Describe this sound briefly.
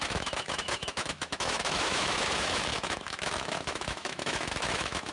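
A dense barrage of exploding firecrackers.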